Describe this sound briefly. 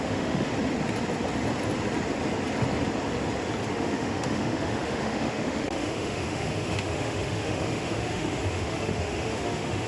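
Shallow stream rushing over rocks, a steady hiss of running water throughout.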